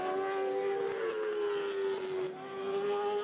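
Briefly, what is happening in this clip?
Several 1000cc four-stroke MotoGP racing motorcycles at full race pace, their engine notes overlapping and sliding down and back up in pitch again and again as the revs fall and climb.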